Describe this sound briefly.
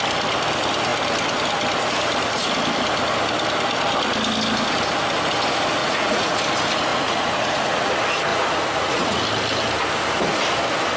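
Diesel engines of heavy demolition machinery running steadily.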